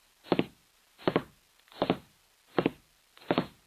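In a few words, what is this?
percussion beat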